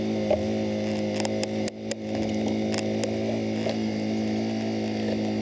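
Deck crane machinery running at a steady pitch, with a few sharp knocks near the start and middle.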